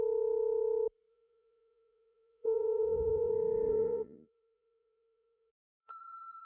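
Telephone ringing tone heard twice, each ring about a second and a half long, with a low rumble under the second ring, then a single long higher-pitched answering-machine beep near the end, the cue for a voicemail greeting.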